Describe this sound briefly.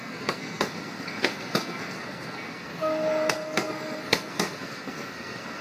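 NJ Transit Multilevel commuter train rolling past along the platform, its wheels clicking over rail joints, often in pairs, over a steady rumble.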